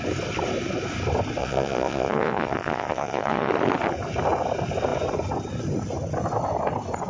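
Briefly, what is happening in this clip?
Motorcycle riding at speed: running engine mixed with rattling and wind buffeting on the microphone.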